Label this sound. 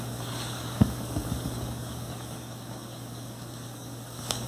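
hum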